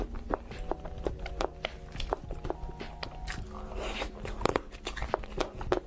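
Close-miked eating of soft chocolate mousse cake: irregular wet mouth clicks and smacks as it is bitten and chewed, about three to four a second.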